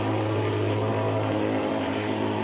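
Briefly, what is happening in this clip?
Thermal fogging machine running, a steady low engine drone spraying insecticide smoke against mosquitoes.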